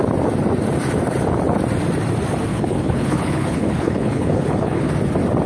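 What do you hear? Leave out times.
Steady wind buffeting the microphone on a moving vehicle, over a constant rumble of engine and road noise in traffic.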